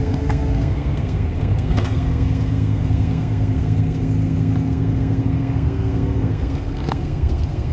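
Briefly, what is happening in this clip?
Bus engine and drivetrain running under way, heard from inside the passenger cabin as a steady low rumble.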